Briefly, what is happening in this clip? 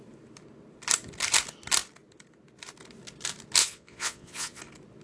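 Plastic layers of a YJ Sulong 3x3 speedcube clacking as they are turned fast, in quick bursts of several clicks with short pauses between them.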